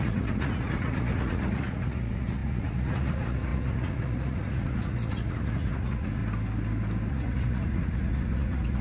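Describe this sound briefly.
Heavy machinery's diesel engine running steadily, with scattered clanks and rattles over it.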